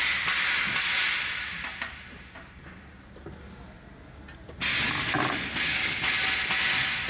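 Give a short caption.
Plastic wrapping crinkling and rustling in bursts as a bagged door handle and its small fittings are handled and unwrapped, with small clicks and knocks of a screwdriver against the metal parts.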